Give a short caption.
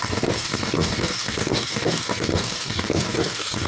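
Miniature single-cylinder model gas engine running on its own, a fast mechanical clatter with louder firing beats at uneven intervals.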